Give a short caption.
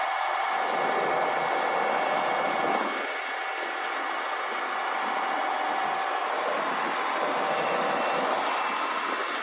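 Mastenbroek 40/20 tracked drainage trencher working as it cuts a drain trench: its engine and digging gear run at a steady level, with a faint high whine on top.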